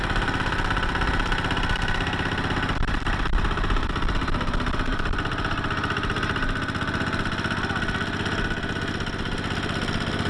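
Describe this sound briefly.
Single-cylinder diesel engine of a Kubota two-wheel walking tractor running steadily under load as it hauls a trailer of rice sacks through mud and water.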